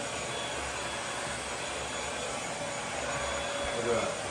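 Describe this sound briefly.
Bissell Featherweight corded stick vacuum running steadily while sucking up crushed crackers from a vinyl tile floor: a steady motor whine over the rush of air.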